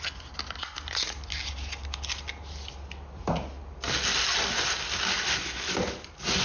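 Light clicks and taps of small cosmetic items being handled and set down. About three and a half seconds in, soft paper rustling starts as a hand reaches into a paper gift bag, with a short break near the end.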